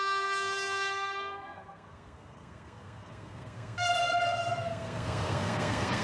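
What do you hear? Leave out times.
Freight train horn.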